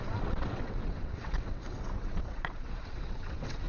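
Wind buffeting the microphone over the steady running of a small outrigger fishing boat's deck-mounted engine, under way in rough, choppy sea with water splashing along the hull.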